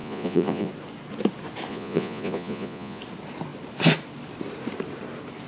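Dachshund puppy wriggling against an older dachshund on carpet: faint scattered rustling and snuffling. There is one short, sharp snort about four seconds in.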